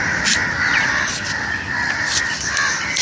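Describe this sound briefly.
Birds calling repeatedly over steady background noise, with a few sharp clicks.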